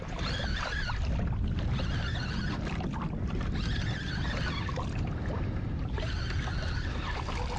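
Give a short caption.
Water slapping and lapping against a plastic fishing kayak's hull as a hooked shark tows it across the shallow flats, with wind buffeting the microphone.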